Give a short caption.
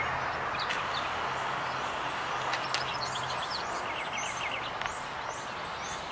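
Outdoor ambience: small birds chirping.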